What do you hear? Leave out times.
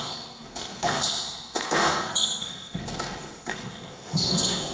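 Squash rally heard from the stands of a large hall.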